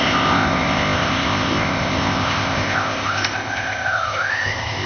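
Hydraulic power unit of a wall panel installation machine running with a steady hum. About three seconds in the hum drops away, and a whining tone dips and then rises.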